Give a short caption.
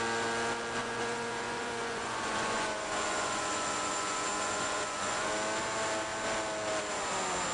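Electric motor and propeller of a 1.5 m Eagle Wing RC plane, heard from on board, running with a steady whining drone.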